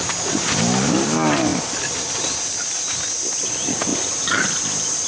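Young lion giving one drawn-out vocal call about half a second in, its pitch rising then falling, followed by a short breathy huff a few seconds later.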